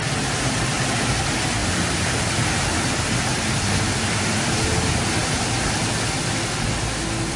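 Tall plunge waterfall in high flow: a steady, loud rush of falling water crashing into the pool below.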